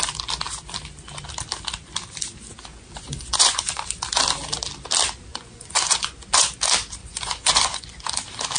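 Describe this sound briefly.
Plastic clicks and clacks of a 5x5x5 Rubik's cube's layers being turned by hand, coming irregularly in uneven runs of several turns with short pauses between.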